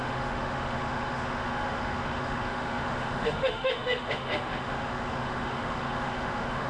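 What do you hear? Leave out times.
A trawler's engine running steadily while underway, a constant drone heard from inside the pilothouse.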